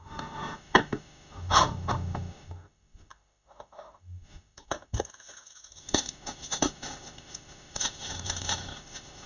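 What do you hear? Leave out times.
Bursts of rustling, crackling noise, like handling of plastic or packaging, in two long stretches with a quieter patch of scattered clicks between them.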